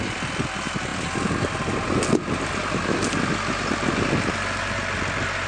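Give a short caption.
Tractor diesel engine running under load while a tractor-drawn corn-stalk chopper shreds stalks with a crackling rattle.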